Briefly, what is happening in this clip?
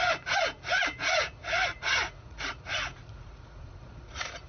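A corded electric rotary tool grinding wood.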